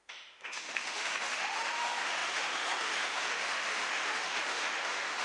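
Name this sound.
applause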